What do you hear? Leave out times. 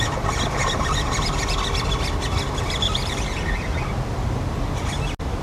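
Steady wind rumble on the microphone.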